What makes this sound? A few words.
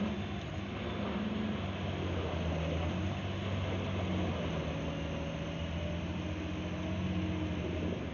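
truck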